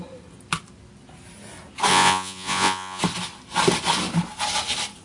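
Hands coating raw shrimp in flour and breadcrumbs in plastic bowls: a run of faint scratchy rustles that starts about one and a half seconds in, after a single light tick just under half a second in.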